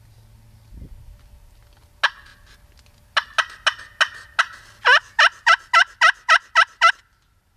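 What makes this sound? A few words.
turkey call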